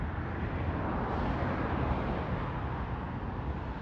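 Steady rushing noise of wind and road traffic heard from a moving bicycle, swelling for a second or so about a second in.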